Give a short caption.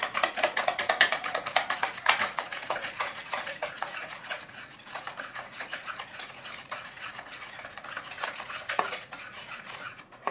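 Wire whisk beating eggs and sugar in a plastic bowl: a fast, steady scraping and clicking of the wires against the bowl.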